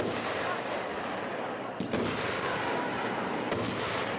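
A 12-shot consumer fireworks cake firing. Sharp bangs come in close pairs about every two seconds (near the start, about two seconds in, and near the end), with a steady hiss between them.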